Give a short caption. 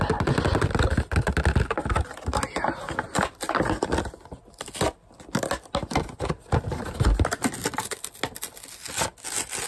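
Clear plastic blister packaging crinkled, bent and pulled away from its cardboard backing by hand, giving irregular sharp crackles and clicks.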